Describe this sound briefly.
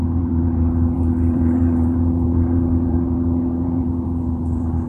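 Steady engine drone.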